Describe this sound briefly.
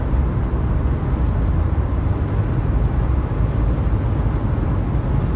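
Steady low road and engine rumble heard inside a car cruising at highway speed.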